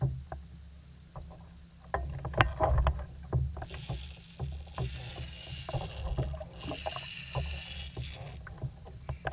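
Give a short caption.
Low rumble of water and wind around a fishing kayak at sea, with frequent small clicks and knocks as a rod and reel are handled.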